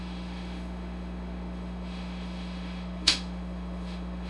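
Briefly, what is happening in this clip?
Steady electrical mains hum.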